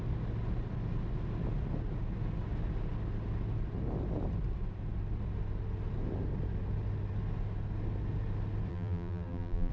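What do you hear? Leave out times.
A vehicle's engine running steadily under road and tyre noise, heard from inside the cab while driving: a constant low drone with no change in pitch.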